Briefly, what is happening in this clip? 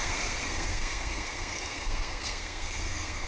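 Rushing whitewater of a river rapid around an inflatable kayak, with wind rumbling on the microphone.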